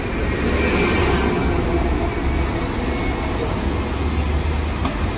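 Road traffic passing on the street: a steady low rumble of car engines and tyres.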